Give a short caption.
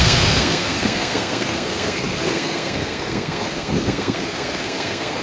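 Steady rushing noise of hurricane wind and rain, with wind buffeting the phone's microphone.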